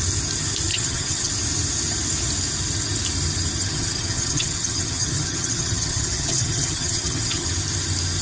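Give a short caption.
Tap water running in a thin, steady stream over a glass lab bottle held under the faucet and splashing into the sink, cooling the hot molten agarose gel solution inside.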